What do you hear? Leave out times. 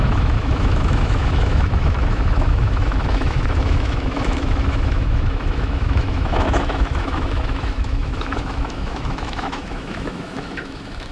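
Wind buffeting a fast-moving microphone with a heavy low rumble, a faint steady hum and scattered knocks and rattles.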